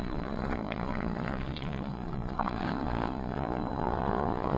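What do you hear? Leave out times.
1/10-scale RC rock crawler with a 540 brushed motor, crawling over rock and gravel: a steady low drivetrain hum with scattered clicks and crunches of tyres and stones on rock.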